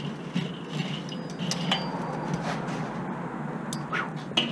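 Metal tongs clinking and scraping against a Weber kettle grill's charcoal grate and lit coals: scattered sharp clinks, some with a brief metallic ring.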